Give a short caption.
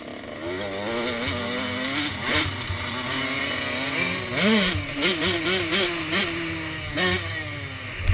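KTM SX 105 two-stroke motocross bike ridden hard, its engine revving up and down again and again as the throttle opens and closes, heard from the rider's helmet camera. A few sharp knocks from the bike hitting bumps come through.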